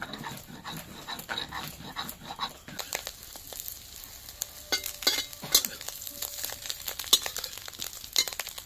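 A grinding stone rubbed back and forth over ginger and cumin on a stone slab, rhythmic scraping strokes about two a second. About two and a half seconds in this gives way to a metal spatula scraping and clicking against an iron kadai as fish roe cakes fry, with oil sizzling.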